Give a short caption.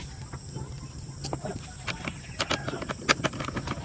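Scattered light clicks and taps of hands and metal parts handled at the muffler end of a motorcycle's exhaust.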